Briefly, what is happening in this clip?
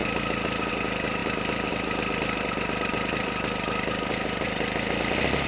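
Homelite 25cc two-stroke engine with a Zama carburettor, turning an 18x6 propeller, idling steadily.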